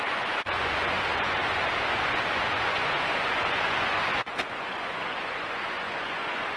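Steady hiss of a trail camera's microphone, with two brief dropouts where the clips are joined and a single click just after the second.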